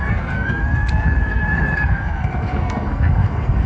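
A single long, high-pitched, nasal vocal squeal from a woman, lasting about two seconds and sagging slightly in pitch at the end, over a low rumble of wind on the microphone.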